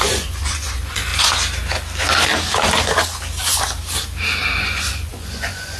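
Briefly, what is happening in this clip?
Thick pages of a ring-bound photo journal being handled and turned: faint paper rustling and crinkling, in several short rustles.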